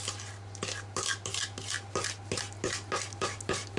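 A kitchen utensil scraping and tapping against a mixing bowl, about three sharp knocks a second, as thick chocolate cake batter is scraped out into a cake tin. A steady low hum runs underneath.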